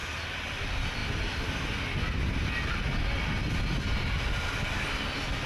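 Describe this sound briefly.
Steady, loud rushing noise, with faint voices behind it.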